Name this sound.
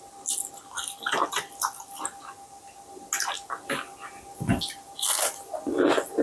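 chewing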